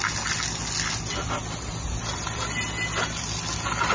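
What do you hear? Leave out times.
Garden hose spraying water onto a riding lawn mower's wheels and deck and splashing on paving stones: a steady spray.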